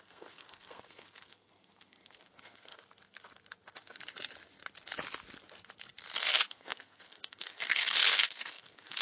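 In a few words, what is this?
velcro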